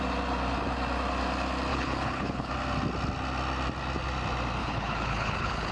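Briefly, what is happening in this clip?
John Deere 8120 tractor's six-cylinder diesel engine running steadily as the tractor drives around.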